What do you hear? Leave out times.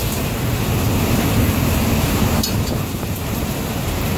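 Steady roar of storm wind and rough sea, with the wind buffeting the microphone.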